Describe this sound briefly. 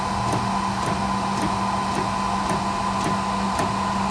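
Fujifilm DX100 Frontier-S inkjet photo printer running through a long print: a steady hum with a high whine and evenly spaced light ticks.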